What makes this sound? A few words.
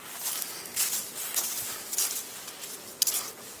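footsteps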